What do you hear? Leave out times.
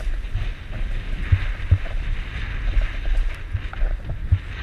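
Wind buffeting a helmet-mounted camera's microphone during a downhill mountain bike descent, over the rolling rattle of tyres and bike on a rocky dirt trail, with scattered clicks and knocks.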